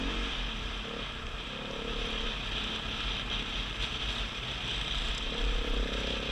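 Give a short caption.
KTM 500 EXC dirt bike's single-cylinder four-stroke engine running while riding a dirt road, its revs rising and falling.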